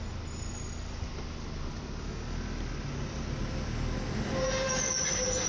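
Steady road and engine rumble inside a moving car. About four and a half seconds in, an oncoming semi-truck passes close by, its noise swelling with a whine, then fading.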